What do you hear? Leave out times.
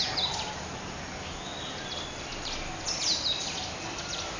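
Birds chirping over a faint steady background hiss.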